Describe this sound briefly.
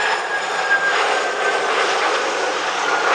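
Fokker 100 airliner's twin Rolls-Royce Tay turbofan engines passing low overhead on landing approach. A broad jet rush swells and fades several times, with a thin engine whine that slowly falls in pitch.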